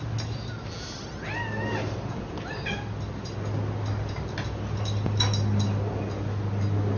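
Domestic cat meowing in a few short calls, one near the start, one shortly after and one near the end, with a few light clicks in the middle over a low steady hum.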